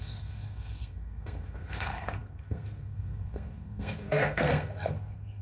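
Two sharp knocks on wood in quick succession, a little after four seconds in, preceded by a few faint clicks and taps.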